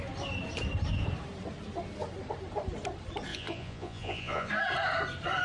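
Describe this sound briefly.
Domestic chickens calling and a rooster crowing a few times, with shorter clucks between the crows.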